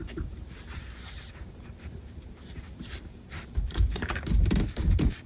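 Light tapping and scratching of a foam cosmetic wedge sponge dabbing paint onto a small 3D printed model part, with louder dull knocks from handling from about three seconds in.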